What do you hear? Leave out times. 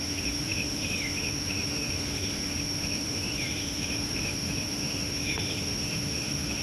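Bush ambience: insects keep up a steady high-pitched drone throughout, over a low steady hum.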